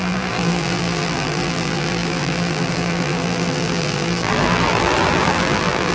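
Fire engine's diesel running steadily, a low even hum. About four and a half seconds in, a louder rushing vehicle noise comes in as a van drives past close by, easing off near the end.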